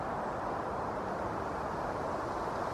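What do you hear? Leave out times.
Common raven calling.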